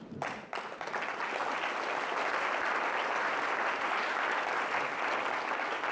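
Audience applauding: many hands clapping, building up over the first couple of seconds, holding steady, then fading away near the end.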